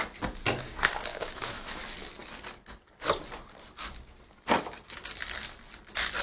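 A 2023-24 Bowman University Chrome basketball card box being torn open and its foil-wrapped packs rustling as they are pulled out, then a pack wrapper torn open near the end.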